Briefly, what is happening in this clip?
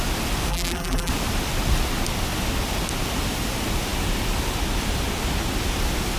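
Steady rush of turbulent, foaming water churning below a concrete spillway, with wind rumbling on the microphone.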